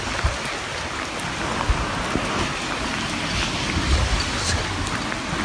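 Steady hiss of rain on wet pavement, with scattered small clicks and occasional soft low thumps.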